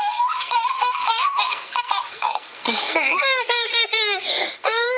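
A toddler laughing and squealing in a string of high-pitched, wavering laughs.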